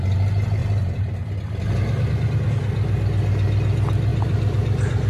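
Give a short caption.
Freshly rebuilt Ford 360 FE V8 of a Dentside pickup running under way, its engine note stepping up and down several times as the revs change.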